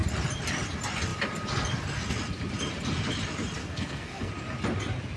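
Loaded Volvo dump truck driving slowly past on a rough haul road: a steady low engine rumble with dense clanking and rattling from the body and chassis.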